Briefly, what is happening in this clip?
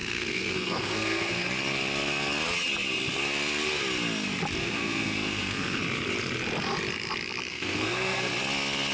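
Pit bike's single-cylinder engine, heard close up from the rider, revving up and down repeatedly while being ridden hard round a dirt track.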